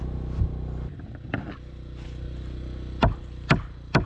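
A hammer knocking on the edge of an OSB plywood subfloor sheet to seat it: five sharp knocks, the last three loudest and about half a second apart. Under them an engine runs steadily, dropping in level about a second in.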